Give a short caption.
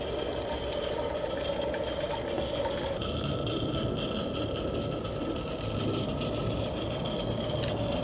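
Small garden-railway model locomotives running along the track with a train of open wagons: a steady mechanical running sound with fine rapid clicking.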